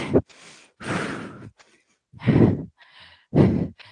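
A woman breathing hard from exertion, with three or four loud, audible breaths about a second apart.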